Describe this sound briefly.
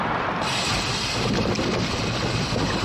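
Wind and road noise while riding a road bicycle, steady throughout.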